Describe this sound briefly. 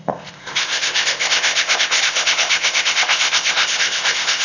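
Sandpaper rubbed rapidly back and forth by hand over the rusty steel blade of an old shipwright's caulking iron, a fast dry scratching.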